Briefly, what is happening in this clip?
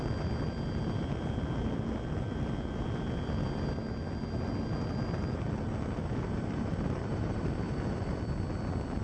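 Onboard sound of a Baby Ace RC model airplane in flight: the motor and propeller give a steady high whine over a dense noise of air rushing past the airframe.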